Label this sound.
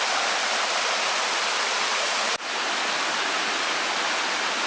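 car engine, stream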